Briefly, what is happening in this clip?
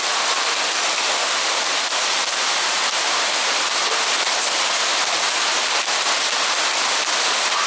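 Rain ambience: a steady hiss of rain with scattered sharp drop ticks.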